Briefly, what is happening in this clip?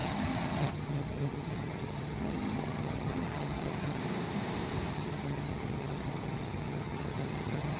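Hurricane eyewall winds with heavy rain: a steady rushing noise.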